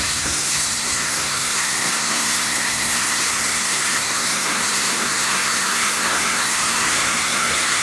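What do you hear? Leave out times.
Union Pacific Challenger-class 4-6-6-4 steam locomotive No. 3985 passing close.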